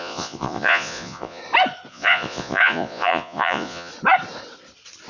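Dogs barking repeatedly, about eight sharp barks roughly half a second apart, at an armadillo they have cornered.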